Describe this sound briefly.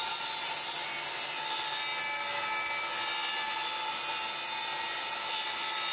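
Jobsite table saw running with its motor whining steadily while the blade cuts mitered edges on wooden shelf panels. The rasp of the blade in the wood swells and eases a little as each board is pushed through.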